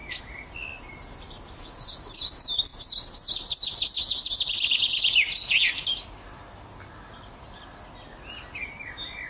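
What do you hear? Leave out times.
Songbirds singing in long phrases of rapid, high repeated notes, four phrases in all. The first and loudest slides down in pitch as it goes.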